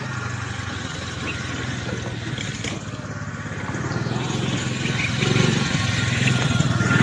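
A small two-wheeler engine running steadily at low revs, growing louder over the last few seconds.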